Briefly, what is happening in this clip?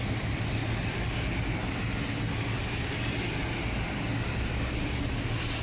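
Heavy rain falling steadily, a continuous hiss, with a few swells of passing traffic on the wet road.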